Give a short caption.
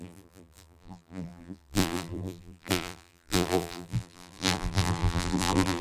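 Live spot prawns being emptied out of a wire-mesh prawn trap into a plastic tub: wet clattering and splashing with knocks of the wire mesh.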